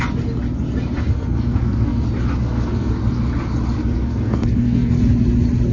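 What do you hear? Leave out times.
A steady low rumble with a faint constant hum, at an even level throughout.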